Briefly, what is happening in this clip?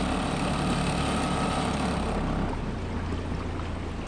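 A boat's motor running steadily under way.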